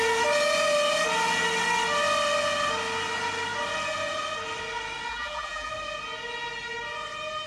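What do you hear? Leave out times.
Fire engines' diesel engines pulling away and passing, growing louder.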